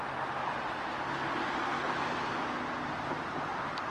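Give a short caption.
Steady road traffic noise, with a low engine hum of passing vehicles that swells and fades a few times.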